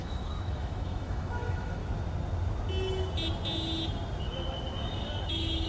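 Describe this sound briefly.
Street traffic: a steady low rumble of vehicles with repeated short car horn toots scattered through it.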